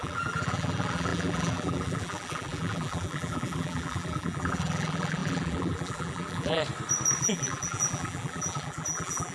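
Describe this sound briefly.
Motorcycle engine running steadily while being ridden, its low rumble rising and falling slightly.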